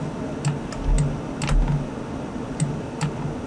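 Computer mouse and keyboard clicking irregularly, about eight sharp clicks over four seconds, with a few soft low thumps in between.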